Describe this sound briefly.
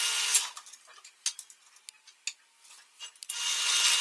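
Angle grinder with a cutting disc cutting through iron plate held in a bench vise, its pitch wavering under load.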